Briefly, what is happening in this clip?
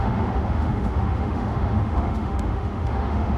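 Steady running noise of a shinkansen heard from inside the passenger cabin, a low rumble with a hiss of travel.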